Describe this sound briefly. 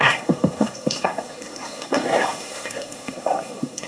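Mealtime eating and drinking sounds.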